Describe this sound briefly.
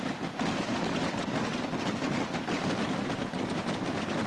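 Voladores (Asturian gunpowder rockets) fired en masse: a dense, unbroken crackle of launches and bangs at an even level.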